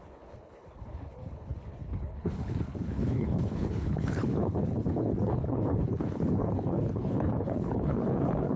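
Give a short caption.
Seawater washing in the shallows with wind on the microphone.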